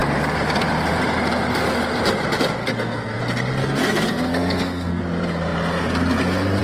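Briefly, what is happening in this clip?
A small orange tracked snowcat's engine runs as it drives over snow, revving up and down several times.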